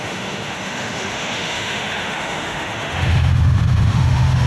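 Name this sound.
steam locomotive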